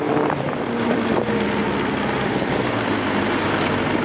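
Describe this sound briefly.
Motorcycle engine heard from the bike itself, with wind rushing over the microphone.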